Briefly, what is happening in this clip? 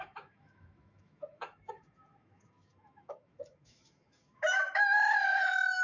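Rooster clucking in short calls.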